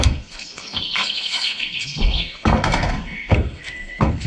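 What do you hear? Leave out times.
Cordless drill driving screws through profiled steel roofing sheet.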